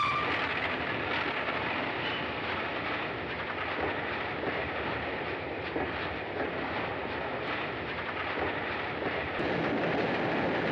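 Steam train running: a brief whistle at the start, then the steady noisy rattle and clatter of the locomotive and its wagons.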